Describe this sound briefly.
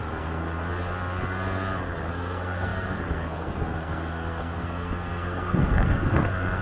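Engine of the motor vehicle carrying the camera, running steadily along a road, its pitch slowly rising and falling with speed.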